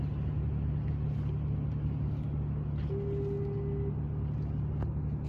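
An engine running steadily with a low drone. About three seconds in, a short steady high tone sounds for about a second.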